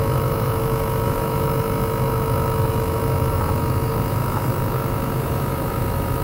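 Steady electrical hum and faint steady whining tones from running lab equipment, over a light hiss. One of the tones drops out about halfway through.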